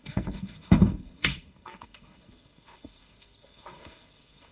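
Two dull knocks and a sharp click early on, then a steady fizzing hiss from gas bubbles forming on a rusty steel bolt during electrolytic rust removal in a washing-soda (sodium carbonate) bath. The fizzing shows that current is flowing and the process has started.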